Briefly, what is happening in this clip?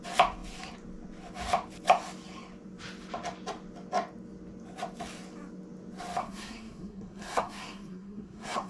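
Kitchen knife cutting a green apple into cubes on a cutting board: irregular sharp chops and taps of the blade through the fruit onto the board, with a steady low hum underneath.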